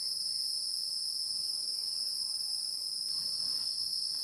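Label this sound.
insects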